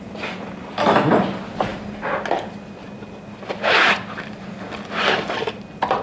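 Handling sounds of a new engine timing chain being unpacked: short rustles and scrapes of the cardboard box and clicks of the steel chain links, about seven in all, the loudest about three and a half seconds in.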